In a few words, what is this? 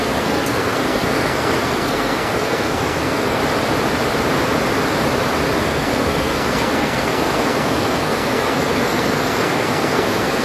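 rain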